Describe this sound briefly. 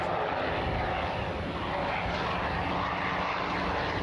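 F4U Corsair's Pratt & Whitney R-2800 radial engine and propeller at takeoff power, a loud steady drone through the takeoff roll and lift-off.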